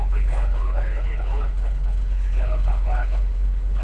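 A tugboat's engines running with a steady low drone, heard from inside the wheelhouse, with indistinct voices talking over it.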